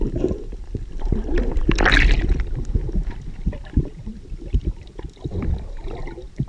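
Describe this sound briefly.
Water sloshing and gurgling, heard with the microphone underwater and at the surface: a muffled low rumble scattered with small knocks and clicks.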